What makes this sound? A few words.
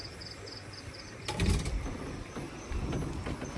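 insects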